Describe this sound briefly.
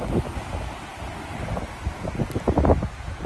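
Wind gusting on the microphone over the rush of the sea churned along the side of a moving cruise ship. It starts suddenly a moment in and carries on in uneven gusts.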